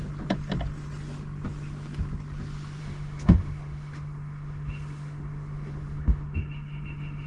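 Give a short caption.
A small electric motor on a fishing boat humming steadily, with a few sharp knocks.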